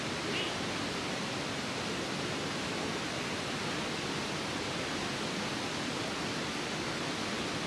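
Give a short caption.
Steady rush of river water pouring over a weir.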